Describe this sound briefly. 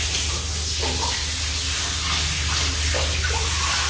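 Water spraying from a hand-held shower head onto a puppy's wet coat and splashing onto plastic floor grates.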